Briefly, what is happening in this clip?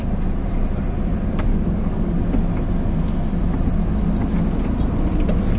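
Vehicle engine running at low speed with a steady low hum, heard from inside the cabin while creeping in slow traffic.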